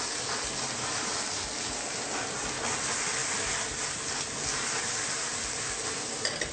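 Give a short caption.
Lamb pieces sizzling steadily in a hot frying pan over a gas flame, with the rushing hiss of a handheld butane blowtorch flaming the meat's surface.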